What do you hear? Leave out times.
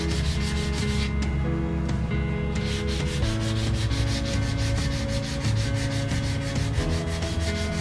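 Fine-grit sandpaper rubbed by hand in quick, continuous strokes over the wooden end of a cane, thinning it so a metal ferrule will fit.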